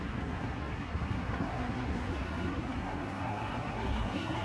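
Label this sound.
bus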